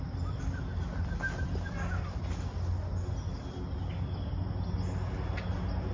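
Outdoor ambience: a steady low rumble with faint bird chirps, one chirp more noticeable a second or two in.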